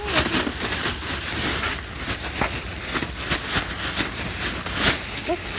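Thin plastic shopping bag rustling and crinkling as it is handled, a dense run of crackly clicks.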